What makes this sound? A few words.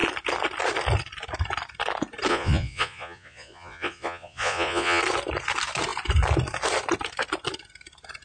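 footsteps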